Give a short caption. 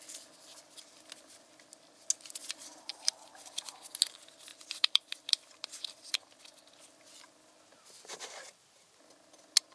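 Close, sharp clicks and crackles of a plastic motor-oil bottle cap being twisted off and its seal liner peeled and torn away, with gloved fingers rubbing on the plastic. A faint steady hum runs underneath.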